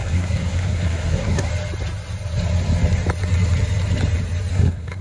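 1966 Pontiac Catalina's 389 V8 idling steadily, its low rumble heard from under the car through the single exhaust. The rumble gets quieter near the end.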